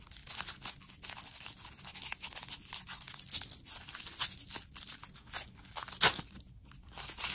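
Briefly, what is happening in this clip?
Crinkly plastic candy wrapping being torn and unwrapped by hand as a lollipop is opened. The crinkling comes in bursts.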